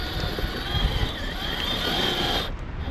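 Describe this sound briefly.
Electric motor and gear train of a 1/7-scale RC Jeep crawler whining, the pitch shifting up and down with the throttle, over a low wind rumble on the microphone.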